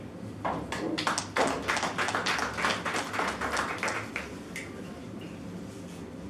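A quick, irregular run of sharp taps lasting about four seconds, starting just under half a second in.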